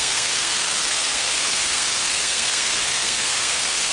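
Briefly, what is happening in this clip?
Steady static hiss, even and unbroken, strongest in the high range, with no other sound standing out of it.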